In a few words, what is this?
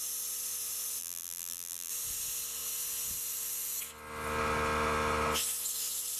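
air blow gun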